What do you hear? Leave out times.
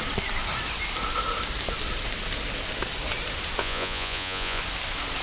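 Steady rain pattering on leaves and rock.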